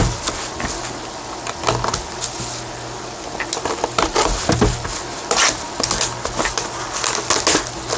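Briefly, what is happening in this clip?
Cardboard trading-card box (Upper Deck Ultimate hockey) being handled and opened by gloved hands: scattered clicks, taps and short scrapes of cardboard, over a steady low hum.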